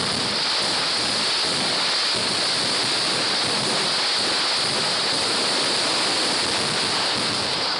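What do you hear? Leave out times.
Kerala temple fireworks (vedikettu) going off in a dense, unbroken barrage, the bangs and crackling packed so close together that they merge into one loud, steady roar.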